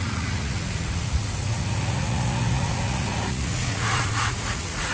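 Water spraying in several short spurts from a hand-held hose nozzle onto a motorcycle, starting about three and a half seconds in, over a steady low engine-like hum.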